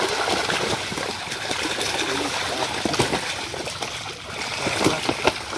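Many netted fish thrashing and splashing in shallow water as they are grabbed by hand: a continuous churning wash of water broken by frequent, irregular sharp slaps.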